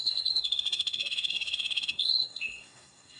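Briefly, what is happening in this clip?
Yellow domestic canary singing.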